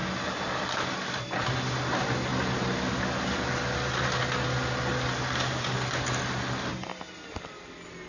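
Brother HL-L2300D laser printer running a duplex print job: a steady motor and roller hum with several sharp clicks as the sheet is pulled back in for its second side and fed out again. The motor stops about six and a half seconds in, as the job finishes.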